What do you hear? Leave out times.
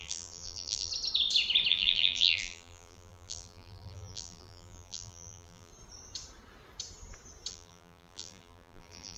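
High-pitched wildlife calls.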